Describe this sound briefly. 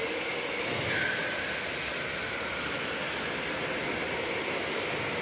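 Electric go-karts lapping an indoor track: a steady high motor whine that drifts up and down in pitch as the karts speed up and slow for the corners, over a continuous hiss of tyres on the concrete.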